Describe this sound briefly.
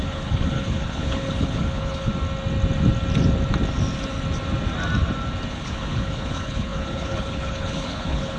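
Docked roll-on/roll-off ferry's engines and generators running steadily: a low rumble with a steady hum over it.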